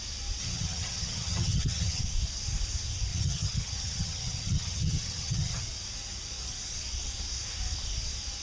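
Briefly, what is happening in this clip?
Airless paint spray gun on an extension pole, fed by a Graco 695 sprayer and fitted with a 515 tip, spraying paint onto a garage door with a steady high hiss.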